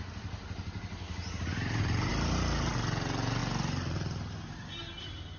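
A motorcycle riding past: its engine note rises to a peak about halfway through, then fades away.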